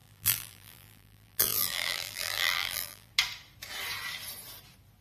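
Steel spoon stirring boiling, foaming milk in a steel kadhai: two stretches of scraping against the pan, with a sharp clink about half a second in and another about three and a half seconds in.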